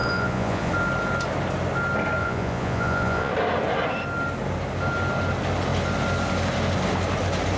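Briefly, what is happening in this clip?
Caterpillar excavators and a wheel loader running their diesel engines during concrete demolition, with the clatter of breaking concrete.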